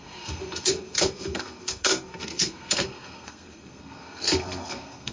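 Ratchet strap being cranked tight: a run of sharp clicks from the ratchet, a short pause, then a few more clicks. The strap is being tensioned to pull a stuck wash plate off the washer's shaft.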